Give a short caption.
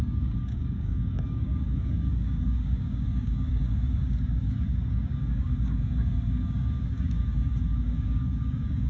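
Airliner cabin noise on approach to landing: a steady low rumble of engines and airflow heard from a window seat, with a faint steady whine above it.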